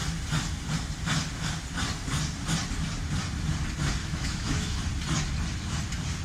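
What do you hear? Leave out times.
Ol49 steam locomotive starting a train: a loud hiss of escaping steam.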